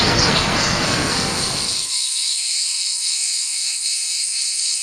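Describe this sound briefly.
Cicadas buzzing steadily throughout.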